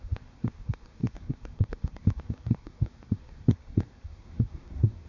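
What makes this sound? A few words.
underwater clicks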